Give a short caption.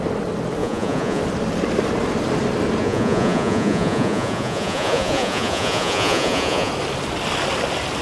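Powerboat engines droning past at speed, mixed with a steady wash of hull spray and waves.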